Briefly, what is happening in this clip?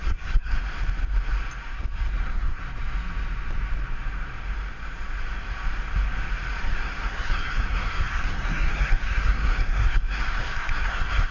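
Wind buffeting a helmet-mounted GoPro during a fast ski run, a steady low rumble, over the continuous hiss of skis carving packed snow.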